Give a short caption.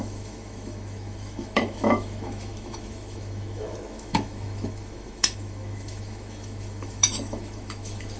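Wooden rolling pin rolling and knocking on a round aluminium rolling board as dough is rolled out thin.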